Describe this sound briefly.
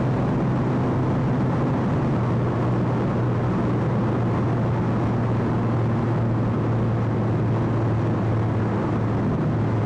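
Car engine and road noise heard from inside the cabin while cruising on a motorway: a steady low engine hum under an even rush of tyre and wind noise.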